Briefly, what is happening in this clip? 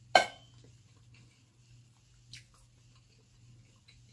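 Cooked Dungeness crab shell being cracked and picked apart by hand.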